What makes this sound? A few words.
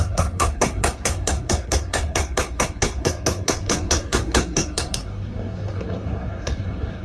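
hammer and chisel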